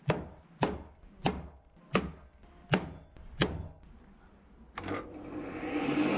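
A hammer striking a centre punch on steel flat bar seven times, a sharp ringing tap every half second or so, marking the hole positions. Near the end a bench drill press starts running.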